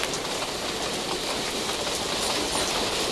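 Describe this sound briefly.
Steam locomotive on the move, with a steady rushing noise.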